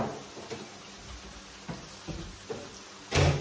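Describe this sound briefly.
Several sharp knocks and thuds of things being handled in a kitchen, typical of cupboard doors and kitchenware.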